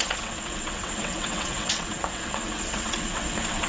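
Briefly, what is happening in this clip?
Hot pork lard poured over roasted pork belly skin, sizzling steadily with many small pops and crackles as the skin crisps into crackling.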